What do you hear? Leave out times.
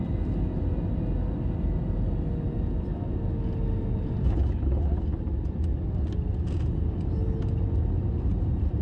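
Airliner cabin noise: a steady low rumble from the engines and airflow.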